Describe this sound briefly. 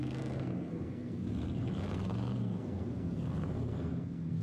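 Off-road vehicle engines running hard and revving.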